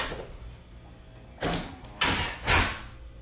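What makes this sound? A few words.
footsteps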